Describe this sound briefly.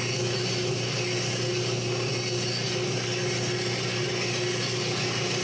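Lathe running steadily, turning an engine eccentric inside its eccentric strap with valve lapping compound between them: a constant mechanical hum with a steady tone and an even hiss over it, the sound of the strap being lapped in to fit the eccentric.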